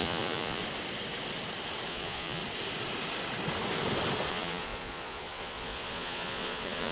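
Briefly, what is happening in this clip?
Small sea waves breaking on a pebble beach and washing back over the stones.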